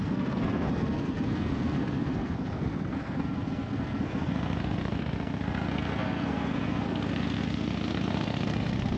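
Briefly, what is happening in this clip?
Harley-Davidson Fat Bob's V-twin engine running as the motorcycle is ridden.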